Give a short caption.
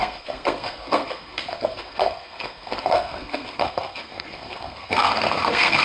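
A dog dreaming in its sleep: soft muffled yips and scuffles as it paddles its legs on the carpet, growing busier.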